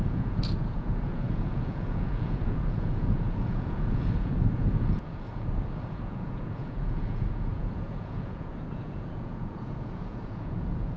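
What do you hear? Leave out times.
Airport ramp noise from aircraft machinery.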